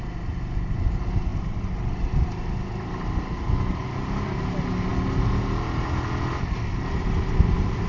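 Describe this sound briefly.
Motorcycle engine running as the bike is ridden along.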